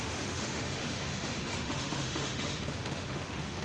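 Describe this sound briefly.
Boxcars and covered hoppers of a Norfolk Southern freight train rolling past close by. Their steel wheels make a loud, steady rumble on the rails that does not let up.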